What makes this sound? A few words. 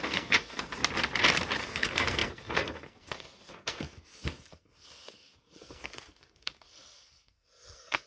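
paper bag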